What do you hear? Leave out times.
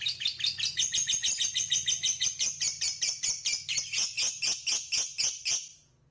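Lovebird's long rapid chattering trill ('ngekek').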